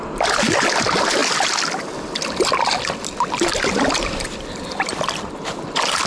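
Water splashing in three irregular bursts around a freshly landed rainbow trout, just before it is released into the river.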